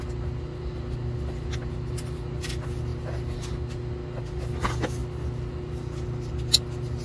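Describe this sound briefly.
A snap-off utility knife scoring and cutting thin styrene plastic sheet: faint scratching with a few sharp clicks.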